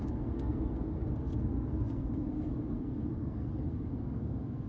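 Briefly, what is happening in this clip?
Infiniti Q50 driving, heard from inside the cabin: a steady road and engine rumble.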